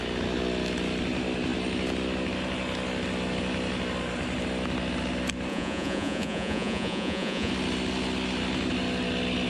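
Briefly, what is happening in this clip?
Two-stroke chainsaw running steadily at high revs, cutting through a Mexican fan palm trunk.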